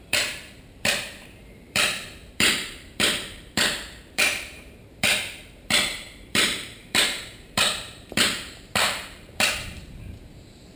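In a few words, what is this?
hammer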